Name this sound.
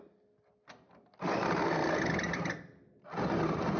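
power tool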